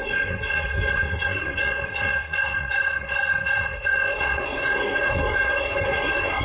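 Approaching Canadian National freight train led by EMD SD60 diesel locomotives, its air horn sounding a steady multi-note chord throughout. The lower notes of the chord change about four seconds in.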